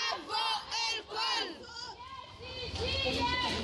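Crowd of women and girls chanting protest slogans in Arabic in unison, with shouted syllables about twice a second. After a short dip, a more drawn-out chant starts up about three seconds in.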